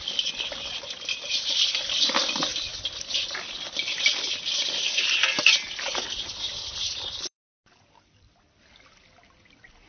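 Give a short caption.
Live freshwater crabs and fish crammed in a tub, scrabbling and clicking against its sides in a dense, continuous crackle, with a few louder knocks now and then.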